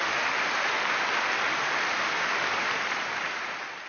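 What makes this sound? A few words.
applause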